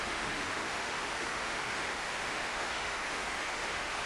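Theatre audience applauding, steady and even throughout.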